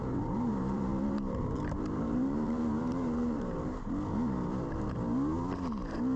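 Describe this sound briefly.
Enduro dirt bike engine revving up and down over and over as the rider works the throttle climbing a slippery, rutted trail.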